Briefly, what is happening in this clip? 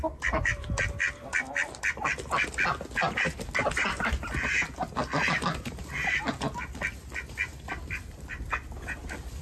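Domestic chickens clucking in a quick run of short calls as they are chased and caught by hand.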